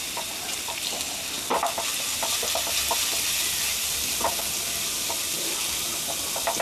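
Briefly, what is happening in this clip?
Finely chopped ginger and garlic sizzling steadily in a little hot oil in a nonstick frying pan, while a wooden spatula stirs them and taps the pan now and then.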